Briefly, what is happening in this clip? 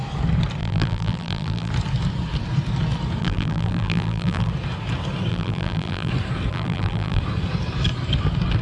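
LGB garden-railway train rolling along its track, heard from a camera riding on it: a steady low rumble of wheels and motor with scattered light clicks.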